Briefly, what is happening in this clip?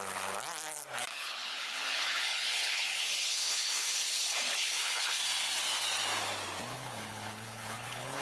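Rally car engines revving hard through a snowy corner, cars passing one after another, the pitch climbing and dropping again and again as the drivers change gear and lift off, over a steady hiss of tyres on the snowy road.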